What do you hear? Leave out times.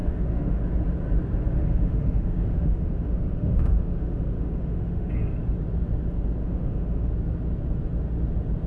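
Steady tyre and engine noise heard inside a car's cabin cruising at about 60 km/h, with three short sharp knocks.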